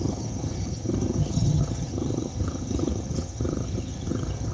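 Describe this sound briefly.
A young tabby-and-white cat purring close to the microphone, a faint low rumble.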